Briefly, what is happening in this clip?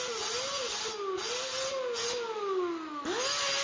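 Angle grinder with a 24-grit flap disc grinding the notched end of a steel roll-cage tube, its motor pitch dipping and recovering again and again as it is pressed into the metal and let off.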